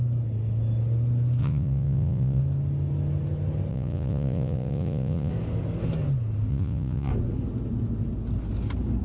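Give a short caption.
Turbocharged Saab engine heard from inside the cabin, pulling hard at around 3,500–4,300 rpm under boost.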